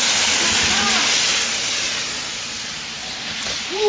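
A car driving past on a wet road, its tyres hissing on the water and fading as it moves away.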